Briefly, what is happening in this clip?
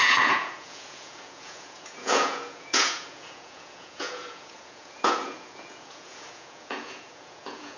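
Beekeeping equipment being handled during a bee package installation: about ten irregular knocks and clatters of hard objects.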